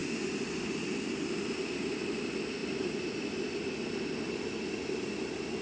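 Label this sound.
steam locomotive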